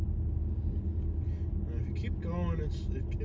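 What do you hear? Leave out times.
Steady low rumble of a car driving at road speed, heard from inside the cabin, with a few brief clicks.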